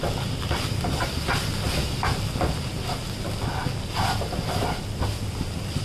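Wooden spatula stirring and scraping a thick red masala in a non-stick frying pan, a scatter of short soft scrapes and taps over a faint steady sizzle.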